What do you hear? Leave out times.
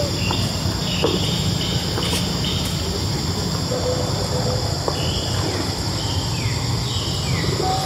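Steady high-pitched drone of forest insects, with scattered brief chirping calls and a few faint clicks over it.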